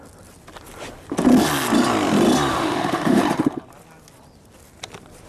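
Small two-stroke dirt bike engine revving hard. A burst with the pitch sweeping up and down lasts about two seconds, starting about a second in, and a short blip of the throttle follows near the end.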